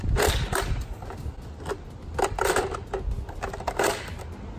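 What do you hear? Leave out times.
Nerf Trilogy DS-15 spring-powered pump-action shotgun blaster being primed and fired with three darts loaded: a series of sharp plastic clacks and snaps, some in quick pairs.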